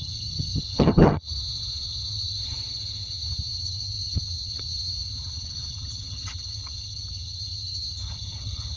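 Steady high-pitched chorus of night insects trilling, with one loud thump about half a second in.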